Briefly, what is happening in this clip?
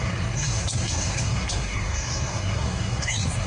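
Birds chirping in short, scattered high calls over a steady low rumble.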